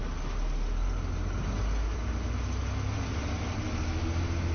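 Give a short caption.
Ashok Leyland bus's H-series diesel engine running under way, heard from the driver's cab with road noise.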